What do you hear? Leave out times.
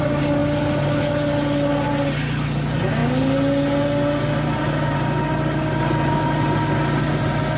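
Hydro jetter running while its high-pressure nozzle sprays inside a sump pump drain line, a steady engine-like drone that sounds like a boat in the water. In the latter part its pitch drops and recovers a couple of times.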